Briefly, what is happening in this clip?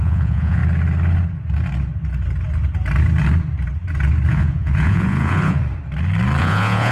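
Jeep Wrangler's engine revving up and down as it crawls over rough, muddy off-road ground, its note rising and falling again and again.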